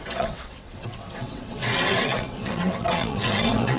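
Bandsaw blade rasping and rubbing as the upper wheel is turned by hand, louder from about two seconds in, while the new blade's tracking on the wheel crown is checked.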